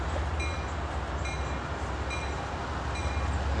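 CSX ES40DC and CW44AC diesel locomotives working under power as they pull an intermodal freight train away from a slow start: a steady low engine rumble.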